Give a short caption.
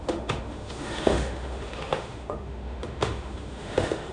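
String mop pressed down again and again into the plastic wringer basket of a mop bucket.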